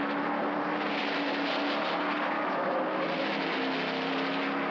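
Racing car engine running hard at speed, a steady note that dips slightly in pitch about midway and rises again near the end.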